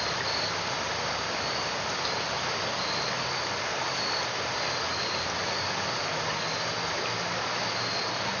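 Steady rushing of a fast, choppy river current, with insects chirping now and then at a high pitch and a low hum underneath.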